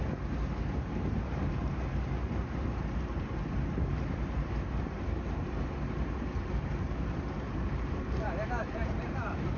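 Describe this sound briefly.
Sportfishing boat's engine running, a steady low drone.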